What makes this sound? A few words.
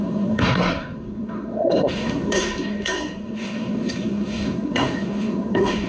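dishes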